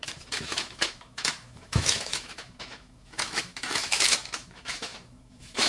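A small cardboard mystery box and its torn clear plastic wrap being handled and pried open: irregular crinkles, crackles and sharp clicks in short bursts.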